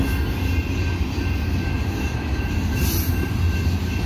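Double-stack intermodal freight cars rolling slowly through a grade crossing: a steady low rumble with a faint steady high-pitched tone over it.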